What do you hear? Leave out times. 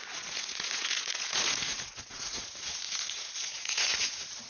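Plastic bubble-wrap bag being crinkled and pulled open by hand: irregular rustling and crackling in uneven surges, with sharp little crackles.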